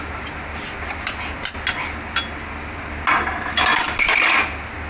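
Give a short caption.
A spoon clinking and scraping against ceramic bowls as beaten egg is emptied from a small bowl into a larger one. There is a scattering of short clinks.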